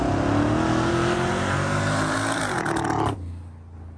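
A car accelerating hard, its engine revving up in a rising pitch, then the sound drops away sharply about three seconds in, leaving a lower engine rumble that fades.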